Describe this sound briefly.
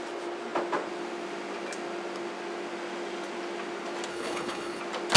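Plastic lab equipment being handled on a bench: scattered clicks and knocks.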